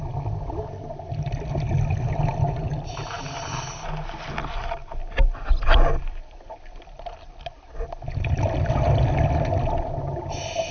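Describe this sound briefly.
Scuba diver breathing through a regulator underwater.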